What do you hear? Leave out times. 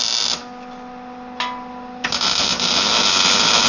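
Wire-feed welder arc crackling steadily as steel tubing is tack-welded.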